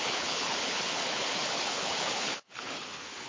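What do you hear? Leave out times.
Rushing water of a mountain stream.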